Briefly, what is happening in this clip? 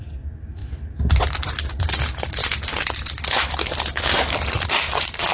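Crinkling and tearing of plastic wrapping as trading cards are handled by hand.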